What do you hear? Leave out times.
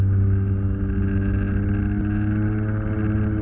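Twin Otter's two Pratt & Whitney PT6A-27 turboprops at high power on the takeoff roll, heard from inside the cockpit: a loud, steady propeller drone with several pitched tones, a few of them rising slowly as the aircraft accelerates.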